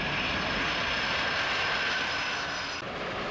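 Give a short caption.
Jet engines of a four-engined Boeing 747 freighter landing and rolling out on the runway, a continuous loud engine noise that swells during the roll-out.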